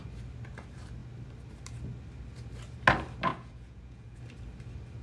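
Tarot cards being shuffled by hand: faint taps and slides of the cards, then two short, sharp card sounds a little after three seconds in.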